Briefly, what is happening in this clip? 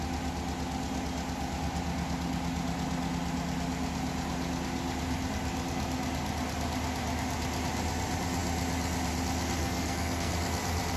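Diesel engine of a truck-mounted bitumen distributor running steadily at low speed while it sprays tack coat, growing gradually louder as the truck draws closer.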